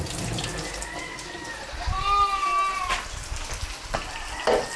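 A bleating animal call, faint about a second in and clearer from about two seconds in for about a second; a sharp knock follows near the end.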